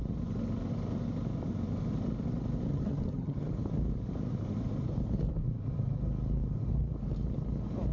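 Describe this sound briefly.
KTM 390 Adventure's single-cylinder engine running steadily while cruising, its pitch shifting slightly with the throttle, over a steady rush of road and wind noise.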